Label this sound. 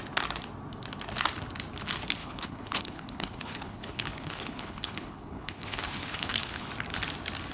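paper wrapper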